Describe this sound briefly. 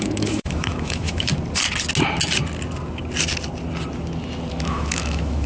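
Scattered clicks and clinks of metal hose fittings and hand tools being handled while a braided stainless hose end is fitted and turned.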